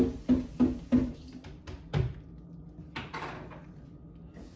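Kitchen handling noise: a few knocks and clatter of cookware and utensils, with a sharp knock about two seconds in and a short scraping rustle a little after three seconds.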